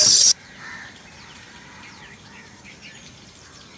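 A loud sound full of sharp clicks cuts off abruptly about half a second in. What follows is a near-quiet background with faint chirps of small birds.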